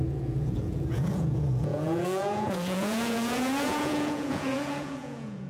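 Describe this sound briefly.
Street-race car engines revving up and down in long rises and falls.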